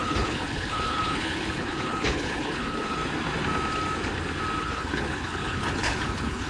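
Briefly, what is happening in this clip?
Heavy earthmoving machinery running.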